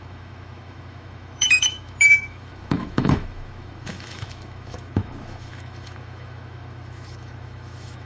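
Handling noise as comic books are moved about on a countertop: a couple of brief high clinks a little under two seconds in, a sharp thump about three seconds in, then a lighter knock and faint rustling of a plastic-bagged comic.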